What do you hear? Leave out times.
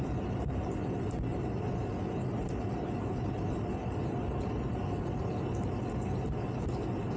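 Towboat engine running steadily at low speed during a slow side tow, an even drone with a faint high whine above it.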